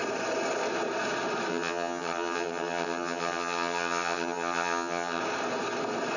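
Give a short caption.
Inboard engine of a 1955 Chris-Craft Continental runabout running steadily under way, mixed with rushing wind and water.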